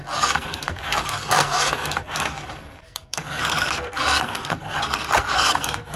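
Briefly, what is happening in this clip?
Small electric drive motor and plastic gearbox of a 1:24-scale remote-control toy Range Rover whirring.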